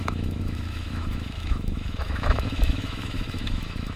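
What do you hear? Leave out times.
Motorcycle engine running at low revs, a steady low pulsing rumble heard from the rider's seat, with a few short clicks and knocks from the bike rolling over rough ground.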